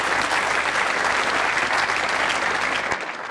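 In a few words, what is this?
applause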